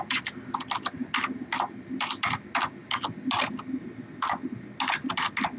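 Computer keyboard typing: single keystrokes in uneven runs, about four a second, with a short pause near two-thirds of the way through.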